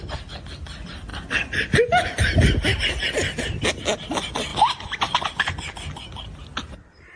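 A person laughing off camera in quick, breathy snickers, stopping about seven seconds in.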